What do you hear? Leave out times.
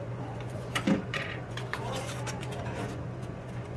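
Hands handling stiff folded paper pieces.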